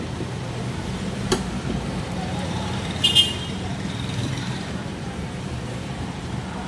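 A long screwdriver turning a bolt into a scooter's rear grab rail. There is a sharp click about one and a half seconds in, and a short ringing metallic clink about three seconds in, over a steady low background drone.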